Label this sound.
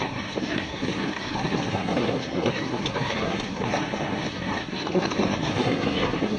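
wind and water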